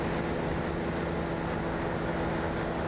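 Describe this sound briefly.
Flex-wing microlight trike's engine and pusher propeller running steadily in level flight, holding one even pitch with no change in power.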